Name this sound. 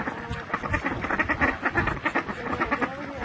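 duck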